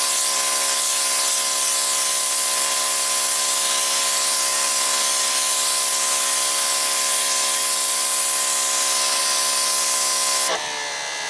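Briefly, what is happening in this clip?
Pressure washer with a wet sandblasting nozzle blasting grit and water into a rusty drum: a loud, steady spray hiss over the machine's steady hum.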